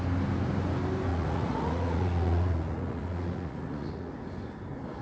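A cat's long, low yowl during mating, rising and then falling in pitch over about two seconds, over a steady low hum.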